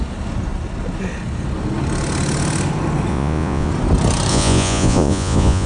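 Car engine and road noise heard from inside a moving car, a steady low rumble with a faint engine hum. A little past the middle there is a short rush of noise and a few low thumps.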